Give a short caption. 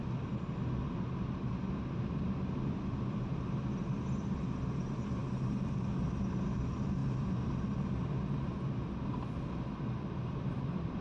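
Steady engine and road hum heard inside a car's cabin as it drives slowly.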